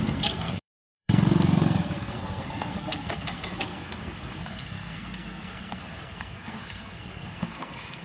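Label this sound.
engine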